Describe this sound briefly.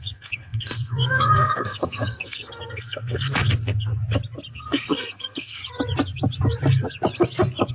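A sitting hen on her nest clucking low, with newly hatched chicks peeping rapidly and continuously.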